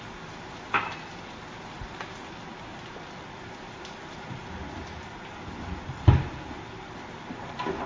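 Garlic cloves and red onion frying in oil in a pot on a gas stove, a steady sizzle. A sharp knock comes about a second in, and a louder thump a little after six seconds.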